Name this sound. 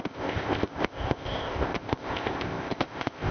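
fireworks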